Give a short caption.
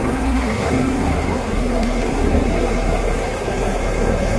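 Steady bubbling, gurgling water with soft sustained tones underneath that change pitch now and then.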